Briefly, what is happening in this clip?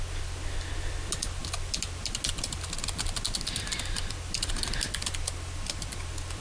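Typing on a computer keyboard: irregular runs of keystrokes as code is entered.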